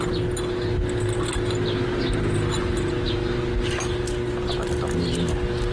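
Steel coil clutch springs clinking against each other and against the clutch pressure-plate posts as they are set in place by hand, a scatter of small metallic clicks. A steady machine hum runs underneath.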